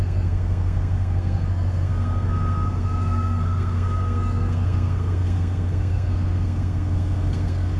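Steady low hum of a ship's machinery, heard on the bridge. Faint short high pips come about every second and a half, and a faint high whine runs through the middle.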